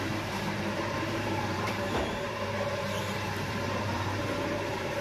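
A steady machine hum with a low, even drone.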